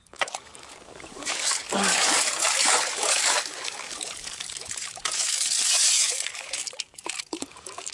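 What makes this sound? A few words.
water sloshing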